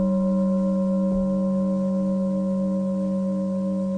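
Singing bowl struck at the start and ringing on in a low, sustained hum with higher overtones, with a softer strike about one and a half seconds in.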